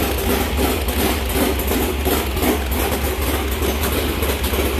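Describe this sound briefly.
Moss Racing 360 V8 race engine running at a steady idle, loud and unbroken.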